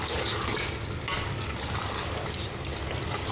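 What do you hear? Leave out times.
Wooden spoon stirring thick mutton korma gravy in a large aluminium pot, scraping round the pot with scattered clicks and knocks of the spoon against the metal, over the low sizzle of the gravy cooking down.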